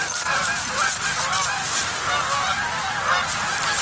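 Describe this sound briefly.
A large flock of birds calling continuously: a dense, steady chatter of many short overlapping calls.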